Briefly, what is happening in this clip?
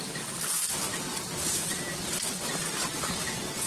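Irregular soft crunches and rustles of footsteps on dry, leaf-strewn ground.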